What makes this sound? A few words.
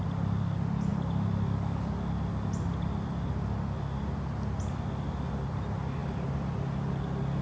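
insect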